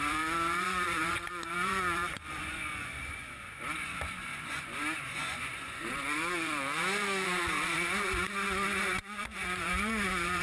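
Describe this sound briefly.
125cc two-stroke motocross bike engine at racing speed, its pitch climbing hard and dropping off again and again as the rider works the throttle through the gears.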